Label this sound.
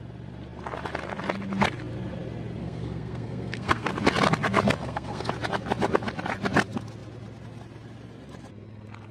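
car tyre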